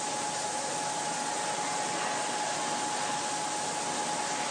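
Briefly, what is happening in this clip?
Automatic fluorocarbon spray-coating booth running: a steady hiss of air with a constant whine in it.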